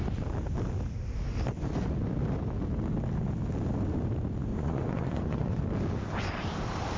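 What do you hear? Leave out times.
Loud, steady wind noise on the skydiver's camera microphone.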